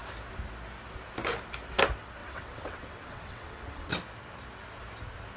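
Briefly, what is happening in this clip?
A few sharp plastic clicks from plastic model kit work at a desk.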